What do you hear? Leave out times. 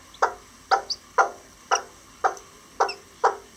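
Self blue Old English Game bantam hen clucking to her newly hatched chicks.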